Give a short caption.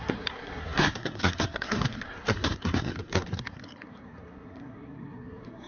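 A bicycle crashing: rough rattling and rumbling turn into a string of hard clattering knocks as the front wheel is jammed by a dropped bike light battery and the bike flips.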